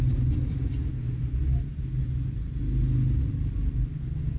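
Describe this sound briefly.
Low, steady rumble of road traffic.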